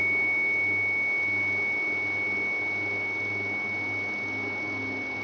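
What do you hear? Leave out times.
A single high, pure ringing tone from a struck instrument, slowly fading.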